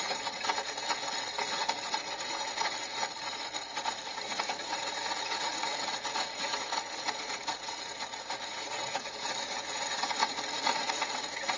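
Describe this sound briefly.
A machine mechanism running with a continuous, rapid mechanical clatter of many small clicks, steady in level throughout.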